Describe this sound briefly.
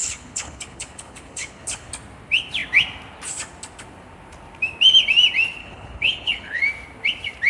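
European goldfinch calling: short bursts of quick twittering chirps with brief pauses between them.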